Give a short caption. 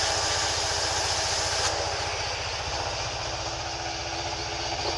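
Sawmill band saw and its drive running, a steady machine drone with an even low throb.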